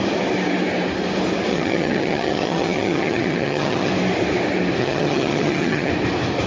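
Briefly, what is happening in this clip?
An EVB Siemens ER20 diesel-electric locomotive passing close by with a long freight train of loaded timber wagons.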